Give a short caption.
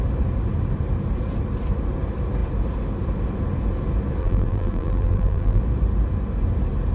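Steady low road and engine noise of a car driving slowly, heard from inside the cabin.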